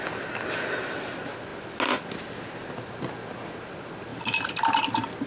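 Plastic acrylic paint bottle being opened and squeezed: a sharp click from the cap about one and a half seconds in, then a short spluttering squirt of paint from the nozzle near the end.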